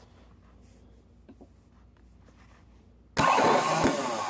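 Rebuilt Hitachi gear-reduction starter motor from a 1989 Nissan 240SX, run free on a bench from a battery. It stays silent at first, then about three and a half seconds in the solenoid clicks in and the motor spins up loud and noisy for over a second. The owner puts the noise down to the starter's planetary gears wanting grease.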